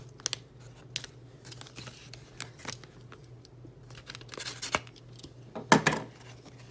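Paper envelope and foil-lined plastic pouch rustling and crinkling as they are handled, with scattered small clicks and a louder crinkle about six seconds in.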